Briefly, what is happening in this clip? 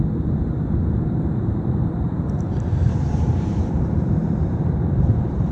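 Steady low rumble of outdoor background noise, with no distinct event.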